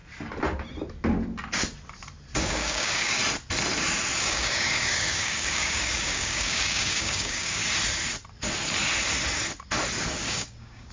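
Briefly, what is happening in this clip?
Spray gun spraying contact adhesive onto the door panel board.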